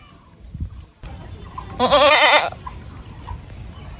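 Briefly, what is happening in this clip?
Goats bleating.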